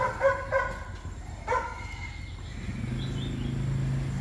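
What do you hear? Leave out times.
A quad ATV's small engine running with a steady low hum, while a dog barks in short sharp yaps.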